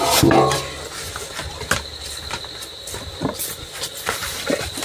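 A dog gives one short, loud call about half a second in, followed by scattered light knocks and steps on a bamboo floor.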